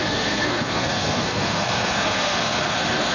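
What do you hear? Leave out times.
Airbus A321 jet engines running as the airliner rolls past close by.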